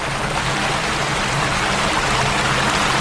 Soundscapes > Urban
A soundwalk around the Diana Memorial Fountain in Hyde Park, London. Water is pumped across a varied surface cut into the granite oval sculpture, flowing fast through narrow channels, splashing over textured surfaces, cascading down steps. Calm ripple sounds, babbling brooks, gushing torrents, turbulent bubbling… Backgrounds sounds include ring-necked parakeets, some low traffic sounds, planes and people talking. Recorded on a Zoom H5 with its standard X/Y capsule.